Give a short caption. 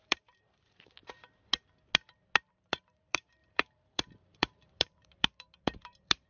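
A small metal hand spade scraping loose soil into a hole.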